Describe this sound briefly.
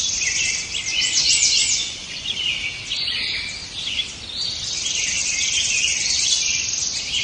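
Small birds chirping and twittering steadily, a busy high-pitched chatter with nothing low beneath it.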